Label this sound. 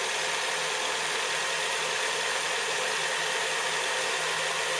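car engine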